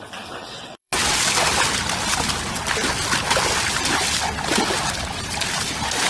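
Shallow water splashing and sloshing as a large dog wades and paddles through it at the water's edge, starting about half a second in with many quick splashes.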